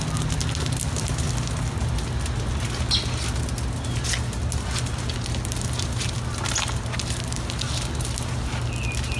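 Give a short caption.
Burning basketball crackling and popping, with many small irregular ticks over a low steady hum.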